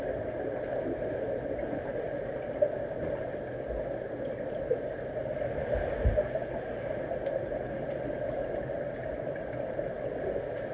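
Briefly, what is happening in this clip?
Steady underwater hum of a swimming pool, heard through a waterproof camera housing.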